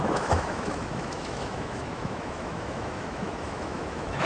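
Steady rushing outdoor noise, with a brief louder rustle about half a second in and a louder noisy sound starting just at the end.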